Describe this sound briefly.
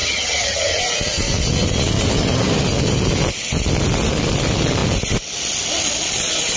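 Corded angle grinder with a thin cutting disc cutting through galvanized steel electrical trunking, cutting out the corner notches for a 90-degree bend.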